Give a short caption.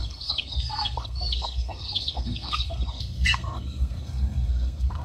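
Chicks peeping without pause in quick, high-pitched, falling chirps, with hens clucking now and then among a farmyard flock of chickens and Muscovy ducks.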